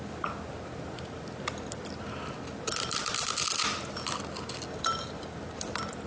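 Dry, uncooked instant ramen noodles crunching as a bite is taken from the raw brick: a dense run of crackling crunches lasting about a second near the middle, with a few single crunches and snaps before and after.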